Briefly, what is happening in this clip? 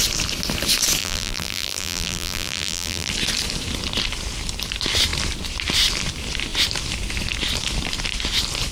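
Rubber gloves rubbed together and flexed close to the microphone: a faint, continuous crinkly rustling and squeaking with many small snaps.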